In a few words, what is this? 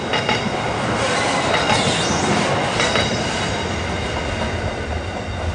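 freight train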